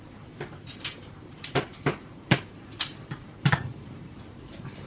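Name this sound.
metal clinks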